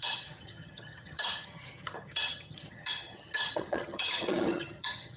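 Chicken pieces being mixed into a marinade on a ceramic plate, giving sharp clinks and knocks against the plate, about nine at uneven intervals, several bunched together near the end.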